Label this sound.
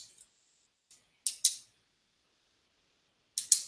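clicks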